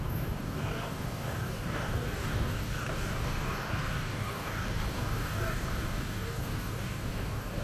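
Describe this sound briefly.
City street ambience: a steady low rumble of traffic, with indistinct voices of people around.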